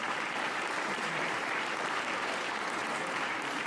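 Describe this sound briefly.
Sustained applause from many people clapping.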